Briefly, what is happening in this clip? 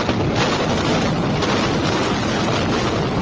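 Brick high-rise apartment block collapsing in a controlled implosion: a steady, dense rumble of falling masonry that holds at one level, with faint scattered cracks in it.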